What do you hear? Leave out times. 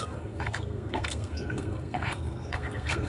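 A man chewing and eating rice and goat curry, with wet mouth sounds and short clicks scattered throughout, some from a metal spoon scraping a plastic bowl. A low steady hum runs underneath.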